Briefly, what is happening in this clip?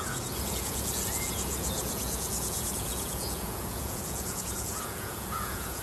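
Rural insect ambience.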